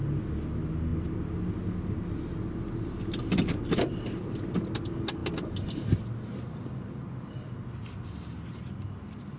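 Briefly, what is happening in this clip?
Low steady rumble of a car idling, heard from inside its cabin.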